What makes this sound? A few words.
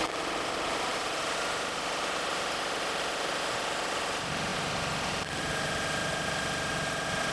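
lathe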